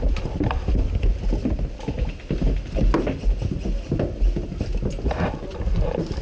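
Irregular knocks and clicks from airsoft gear and rifle handling close to a body-worn camera, over a constant low rumble, with a few sharper knocks about two and a half and three and a half seconds in.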